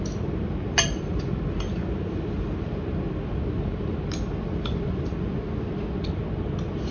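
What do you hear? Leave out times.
Eating sounds: a metal spoon and fork clicking and scraping against a ceramic bowl of rice.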